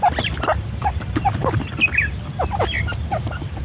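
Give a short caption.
Partridges (teetar) giving soft, rapid, repeated clucking calls mixed with short high chirps, over a low steady rumble.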